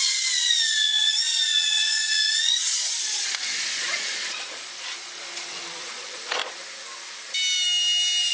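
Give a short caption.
Handheld electric plunge router cutting a profile into pine door-frame rails. It gives a high motor whine whose pitch keeps dipping and recovering as the bit bites into the wood.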